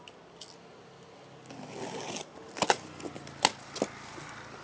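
Cardboard cartons being handled: a brief soft scrape, then a few sharp knocks.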